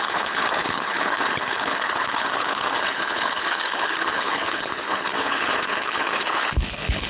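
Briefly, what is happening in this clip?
Shielded metal arc (stick) welding: a 4 mm covered electrode burning on the root pass of a flat groove weld at about 180 A, giving a steady crackle and sizzle.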